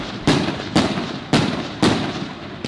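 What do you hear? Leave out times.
Aerial fireworks shells bursting.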